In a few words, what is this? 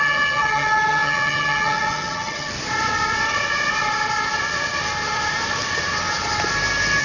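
siren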